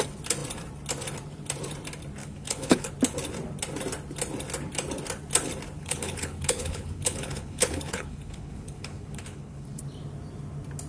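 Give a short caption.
Scattered clicks and knocks as the scooter's plastic-and-metal belt-drive cover is handled and fitted.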